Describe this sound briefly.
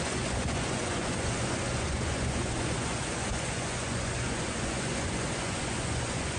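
Heavy rain pouring steadily.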